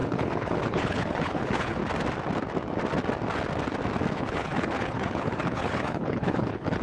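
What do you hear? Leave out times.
Wind rushing and buffeting over the microphone at the open door of a moving passenger coach, over the steady running noise of the train on the rails.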